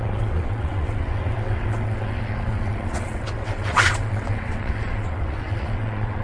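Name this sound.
sling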